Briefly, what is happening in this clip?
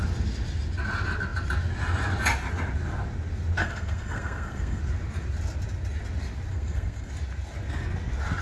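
Freight cars of a CSX train rolling slowly past.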